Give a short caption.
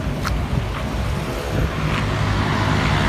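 Road traffic: motor vehicles driving past on a paved road, a steady rumble of engine and tyre noise that swells for a moment.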